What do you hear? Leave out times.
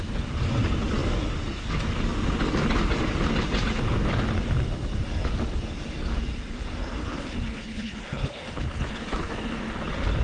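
Wind rushing over the GoPro microphone and knobby tyres rolling on a dirt trail as a 2021 Trek Slash 7 mountain bike descends at speed, with the bike rattling over the bumps. The rush is continuous, swelling and dipping with speed and terrain.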